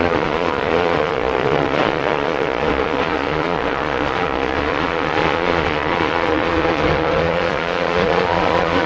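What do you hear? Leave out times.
Pack of dirt-track modified race cars' V8 engines running at racing speed, a continuous drone of several engines at once.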